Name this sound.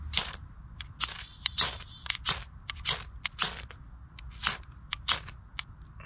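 ferro rod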